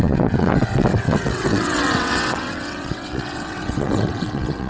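Engine of a scale radio-controlled model airplane running as the plane flies past overhead, its pitch falling as it passes about halfway through. Wind buffets the microphone near the start and again near the end.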